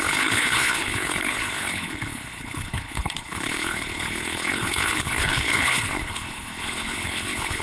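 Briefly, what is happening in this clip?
Dirt bike engine revving up and down over and over as the rider works the throttle on a rough trail, with knocks and clatter from the bike over the bumps.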